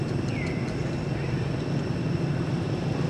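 Steady low rumble, like a distant engine or traffic, with a short falling high-pitched squeak about half a second in.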